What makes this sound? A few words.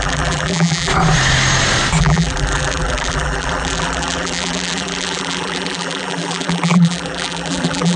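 car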